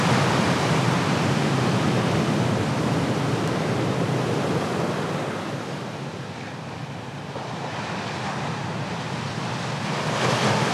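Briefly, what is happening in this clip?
Ocean surf breaking on a reef: a steady, loud rush of whitewater with wind on the microphone.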